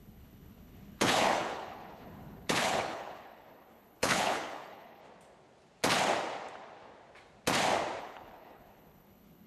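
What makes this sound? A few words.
rifle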